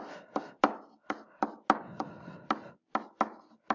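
A stylus clicking and scratching on a pen tablet's writing surface as short figures are written out by hand. About a dozen sharp taps come at roughly three a second, with soft scratches between them.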